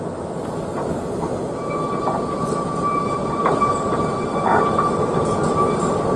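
Narrow-gauge diesel locomotive hauling passenger cars approaches, its engine and wheels growing steadily louder. A steady high wheel squeal sets in about one and a half seconds in, with a few scattered clicks from the wheels on the rails.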